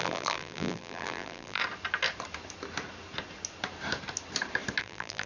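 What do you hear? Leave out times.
Irregular small clicks and taps of metal screwdriver bits being handled, swapped in the screwdriver and tried against a screw head.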